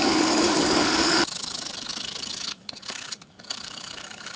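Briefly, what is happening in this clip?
Milling machine running.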